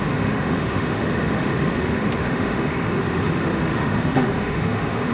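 Steady city street noise: a low rumble of traffic with faint voices of passers-by.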